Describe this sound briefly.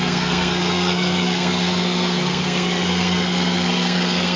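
Tractor diesel engine running steadily and loudly.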